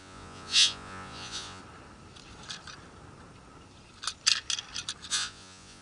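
Crisp clicks and crunches on ice: one sharp crack about half a second in, then a quick run of five or six sharp clicks about a second before the end.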